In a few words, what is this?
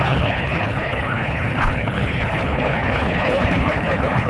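airplane engine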